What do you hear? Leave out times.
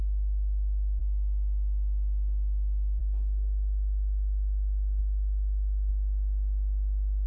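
Steady electrical mains hum with a stack of overtones, unchanging throughout.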